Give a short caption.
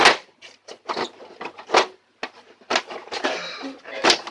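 Irregular clicks, knocks and scraping of the plastic parts of a Brother DCP-T310 inkjet printer being handled.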